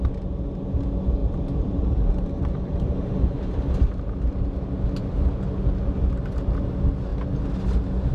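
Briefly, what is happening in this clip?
Cabin noise of an Embraer 190 taxiing, its General Electric CF34-10E turbofans running at taxi power: a steady hum with a strong low rumble, heard from inside the cabin.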